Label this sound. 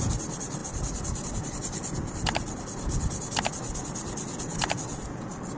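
rotary tool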